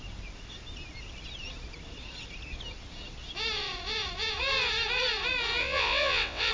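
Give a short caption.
King penguin colony calling: many overlapping warbling trumpet calls that waver up and down in pitch.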